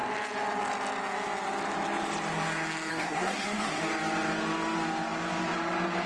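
Several race car engines running together at racing speed, a steady loud blend of engine notes whose pitches slowly rise and fall as the pack goes through the turn.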